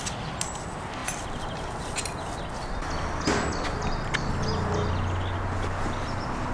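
Outdoor background noise with scattered light clicks and knocks, and a few faint short high chirps.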